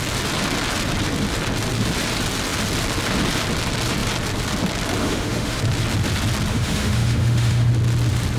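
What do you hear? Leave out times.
Heavy rain drumming on a moving car's roof and windshield, with tyre and road rumble from the wet highway underneath, heard from inside the car.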